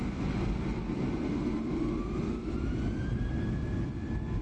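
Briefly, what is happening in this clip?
Airliner cabin noise: a steady low rumble from the turbofan engines.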